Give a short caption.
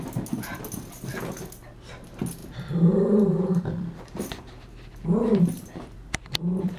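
Chihuahuas play-fighting: a series of short growls and grunts mixed with the scuffling of paws and bodies on carpet. The growling is play, not aggression.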